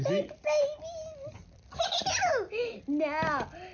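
A young child's high-pitched excited squeals and giggles, in several short bursts, the loudest about two seconds in.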